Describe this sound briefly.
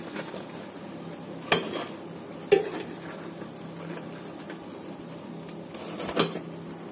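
Vegetable oil sizzling steadily in a frying pan around frying potato pirozhki.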